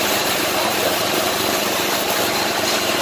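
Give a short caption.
Air compressor running steadily, supplying air to a paint spray gun.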